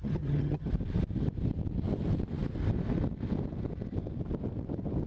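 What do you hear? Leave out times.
Wind rushing over the microphone of a motorcycle on the move, with road and traffic noise beneath.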